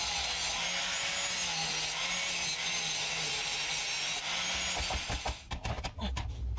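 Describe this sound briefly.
A corded power tool cutting through the steel exhaust pipe under the truck, with a steady grinding rasp and a motor pitch that wavers under load.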